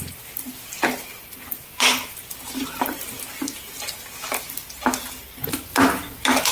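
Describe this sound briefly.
Metal spoon stirring thick dosa batter in a glass bowl, with wet squelching and irregular clinks as the spoon knocks against the side of the bowl.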